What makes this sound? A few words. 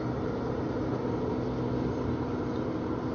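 engine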